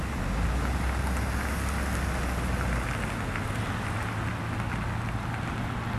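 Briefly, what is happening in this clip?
A low, steady engine rumble whose pitch shifts a little now and then, under an even rushing noise.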